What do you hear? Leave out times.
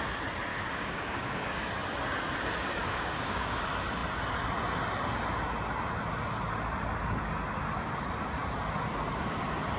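Embraer E190 airliner's two General Electric CF34-10E turbofan engines running steadily at taxi power as the jet rolls along the taxiway.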